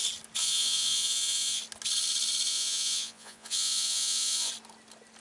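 Cordless electric ratchet running in repeated bursts of about a second each, with short pauses between, spinning out the oil rail bolts one after another after they have been cracked loose by hand.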